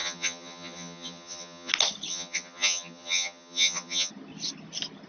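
Stainless steel tube mod being reassembled by hand: a sharp metallic click about two seconds in, then a run of short, faint scraping rasps as the threaded brass bottom switch section is screwed onto the tube.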